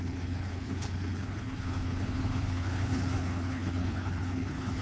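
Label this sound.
diesel engine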